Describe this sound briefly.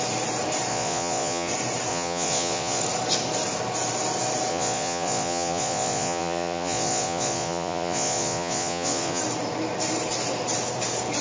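Aerosol spray paint can hissing in many short bursts.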